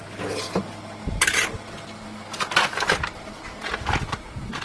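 A string of short clicks, knocks and rustles from hands handling kitchen things by a gas hob, with a paper bag being opened and rustled near the end.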